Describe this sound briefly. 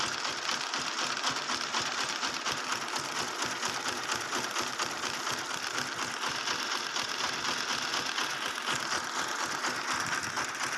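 Homemade farm truck's engine running steadily, with a fast, even chugging beat that does not rise or fall.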